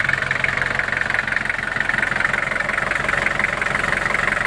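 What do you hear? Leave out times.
The engine of a 2001 Toyota Toyoace light truck running steadily at idle, with a constant busy clatter.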